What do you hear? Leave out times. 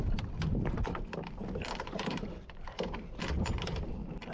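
Wind buffeting the microphone on a small boat at sea, a gusty low rumble.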